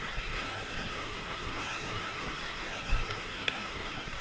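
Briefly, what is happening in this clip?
Whitewater rapids rushing and splashing around an inflatable raft, heard close up from a camera on the raft.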